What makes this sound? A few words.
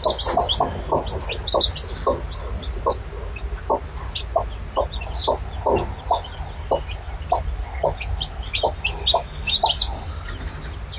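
chicken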